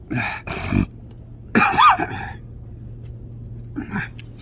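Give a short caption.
A man coughing and clearing his throat in a few short bursts.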